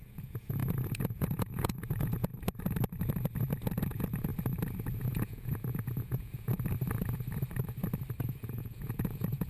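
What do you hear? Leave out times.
Muffled rush of wind and spraying water against an action camera's waterproof housing on a bumper tube towed at speed over the sea, thick with knocks and splashes.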